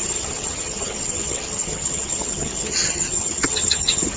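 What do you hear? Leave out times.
Steady high-pitched drone of insects in the surrounding grass, with a few faint clicks and rustles from the angler handling his line and the plants.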